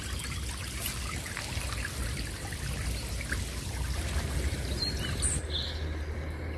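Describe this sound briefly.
Rainwater trickling in a small runoff channel through grass, under a steady hiss of light drizzle with scattered small taps.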